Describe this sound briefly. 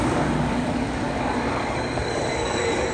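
Train passing close by: the rumble of its wheels on the rails with thin, steady wheel squeal.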